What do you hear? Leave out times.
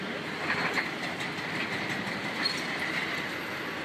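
Demolition machinery working through rubble: a steady mechanical din with metal scraping and high squeals that come and go several times, over passing street traffic.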